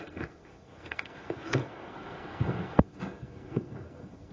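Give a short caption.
Paper wrapper of a block of lard crinkling and rustling as chunks are cut off, with scattered clicks and scrapes of a knife and spoon against a ceramic bowl of rice flour.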